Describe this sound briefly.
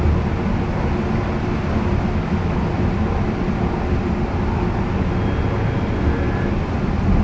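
Steady running noise heard inside a moving trolleybus.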